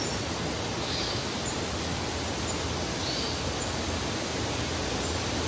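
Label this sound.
wind and birds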